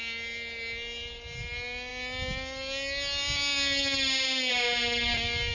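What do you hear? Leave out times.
Small Cox two-stroke glow engine on a homemade flying-wing model buzzing at high revs in flight.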